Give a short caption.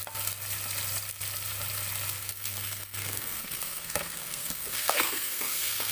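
Sliced onions sizzling in hot oil and ghee in a pressure cooker pot, stirred with a metal spoon and slotted ladle that scrape and clink against the pot.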